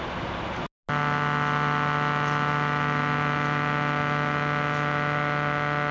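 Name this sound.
ice blower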